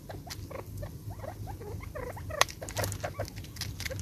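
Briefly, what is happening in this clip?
Francolins pecking and scratching at food on a gravel-topped feeder: an irregular, steady patter of small taps and clicks, over a steady low hum.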